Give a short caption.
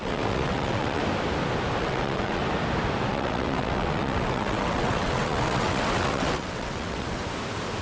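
Rushing mountain stream cascading over granite slabs and boulders, a steady roar of white water.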